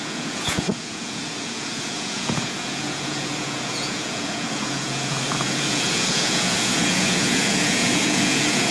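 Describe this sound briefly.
Automatic car wash equipment running.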